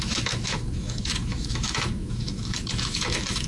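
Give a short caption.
Alcohol prep pad being rubbed over a keyboard's loose trackpad module to clean off conductive residue, with irregular light plastic clicks and ticks as the board and keys are handled.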